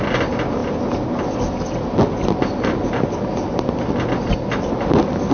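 Marker writing on a glass lightboard: faint scratchy strokes with small high squeaks, and a couple of sharper ticks about two seconds and about five seconds in.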